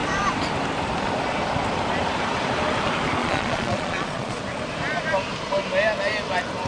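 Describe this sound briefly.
Indistinct voices of people talking some way off over a steady outdoor background noise.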